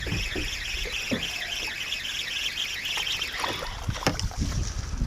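Irregular low knocks and rumbles of moving about in a small fishing boat, with wind on the microphone, over a steady high chirring. A few sharper clicks come in the second half.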